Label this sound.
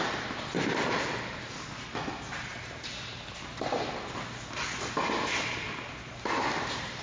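tennis ball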